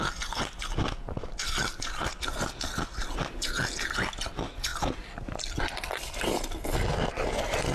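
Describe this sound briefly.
Crushed ice being chewed close to the microphone: a fast, steady run of crisp crunches.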